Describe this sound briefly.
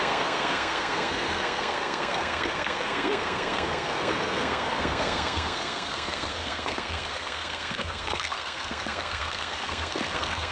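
Steady wash of small waves breaking on a pebble beach, with scattered faint clicks of footsteps on the stones.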